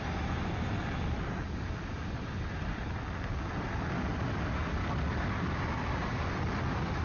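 Steady rush of wind and engine noise at the open door of a small plane in flight, with heavy wind buffeting on the microphone.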